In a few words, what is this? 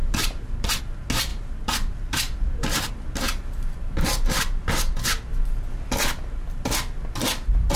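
paintbrush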